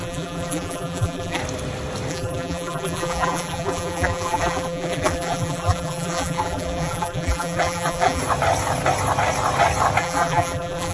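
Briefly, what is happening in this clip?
A wooden spoon and a whisk stirring and scraping thick, simmering saag in a metal pot, in long stretches of scraping and bubbling over a steady hum.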